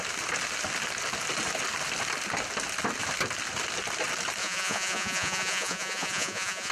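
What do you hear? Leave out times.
Large hail, golf-ball to tennis-ball size, pounding down in a heavy storm: a dense, steady clatter of hailstones striking the road and cars, with many sharp separate cracks of single stones.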